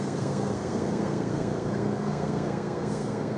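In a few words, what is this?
bus engine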